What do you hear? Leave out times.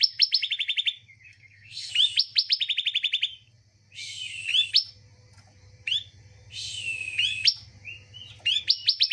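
Bar-winged prinia (ciblek) singing.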